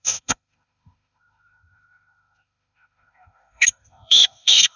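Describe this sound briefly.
Male black francolin calling.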